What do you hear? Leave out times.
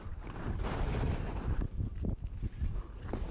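Skis hissing and swishing through powder snow in surges with each turn, over heavy wind rumble on the microphone.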